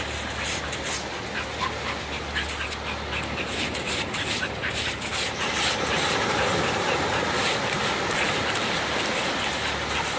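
Small waves washing onto a flat sandy beach: a steady hiss that grows louder about five and a half seconds in, scattered with clicks and a few short high squeaks.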